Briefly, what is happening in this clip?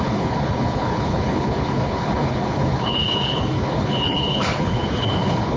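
Beijing subway train running and slowing into a station, heard from inside the carriage.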